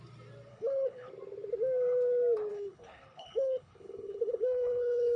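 Male Barbary dove (puter) cooing twice. Each call is a short note, then a rolling trill that runs into a long drawn-out coo, which drops a little in pitch at the end. It is the bird's breeding-condition call to a female.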